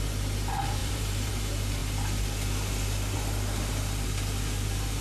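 Chopped peppers sizzling in hot olive oil in a frying pan, a steady hiss.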